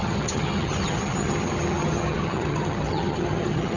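Outdoor background ambience: a steady low hum and hiss, with a few faint, short bird chirps falling in pitch and a single click about half a second in.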